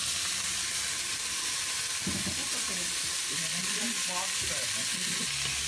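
Beef rouladen frying in a hot pot, a steady loud sizzle.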